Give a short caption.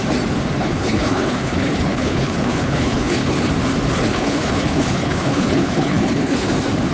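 An empty autorack freight train rolling steadily past close by: a continuous rumble of steel wheels on rail, with irregular clicks and clacks throughout.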